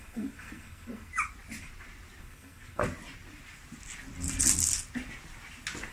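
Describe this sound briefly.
A 26-day-old puppy playing among plush toys.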